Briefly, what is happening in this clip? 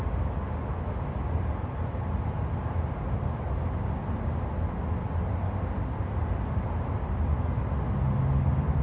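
Road traffic noise.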